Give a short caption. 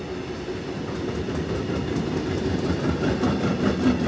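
SU45 diesel locomotive passing with a freight train of covered wagons.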